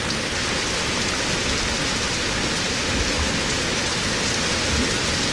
Berlin Bürknerstr., backyard window - Hinterhof / backyard ambience
00:34 Berlin Bürknerstr., backyard window
(remote microphone: AOM5024HDR | RasPi Zero /w IQAudio Zero | 4G modem
Berlin, Germany